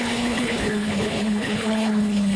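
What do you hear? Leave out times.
Ferrari F430 GT2 V8 racing engine at full race pace, heard from inside the cockpit, its pitch climbing and dropping with throttle and gear changes.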